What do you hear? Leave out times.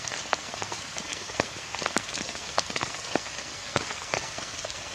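Steady patter of rain, a dense stream of small drop ticks.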